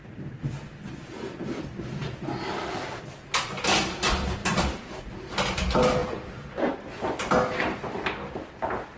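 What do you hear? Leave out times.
Self-adhesive wallpaper and its backing paper rustling and crackling as the paper is pressed and smoothed onto a ceiling.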